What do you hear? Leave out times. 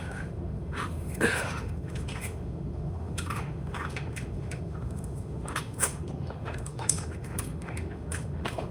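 Close-miked chewing and wet mouth sounds of a person eating spicy noodles, with scattered sharp smacks and clicks.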